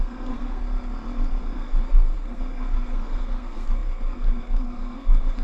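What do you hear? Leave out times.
KTM dirt bike engine running under throttle, heard from the bike itself, over a heavy low rumble of wind and vibration on the camera and a few sharp knocks from the rough trail.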